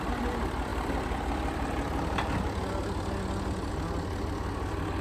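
Massey Ferguson 135 tractor's diesel engine idling steadily, with one brief light click about two and a half seconds in.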